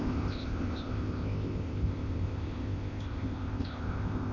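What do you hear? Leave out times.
Bees buzzing around their nest, with short hums of single bees flying close, over a steady low rumble.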